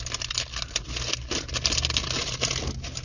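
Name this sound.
plastic bag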